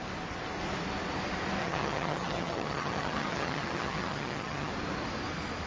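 Steady urban background noise: an even wash of traffic-like sound with no single distinct event standing out.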